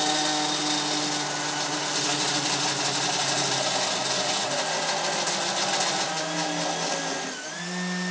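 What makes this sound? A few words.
electric fan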